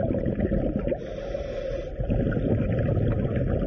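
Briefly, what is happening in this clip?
A scuba diver breathing through a regulator, recorded underwater.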